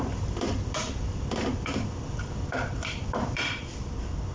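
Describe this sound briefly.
Wooden spatula knocking and scraping against a metal wok while stirring whole shrimp into a thick sauce.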